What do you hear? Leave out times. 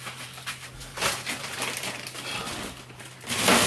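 Someone moving about off-camera: rustling.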